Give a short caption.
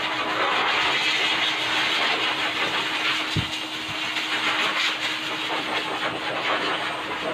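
Pet blow dryer running with a steady motor hum, its rushing air swelling and fading as it moves.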